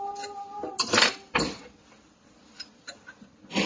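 Metal clinks and scrapes of an Allen key against the underside of a garbage disposal as it is worked into the hex socket to turn the jammed motor by hand. Louder scrapes come about a second in and near the end, with a few light ticks between.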